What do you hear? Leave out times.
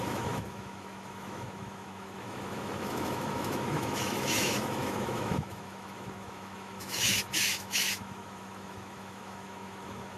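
Industrial lockstitch sewing machine stitching piping onto a blouse neck.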